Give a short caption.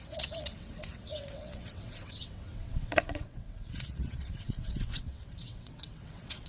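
A toothbrush scrubbing inside a motorcycle carburetor's bore.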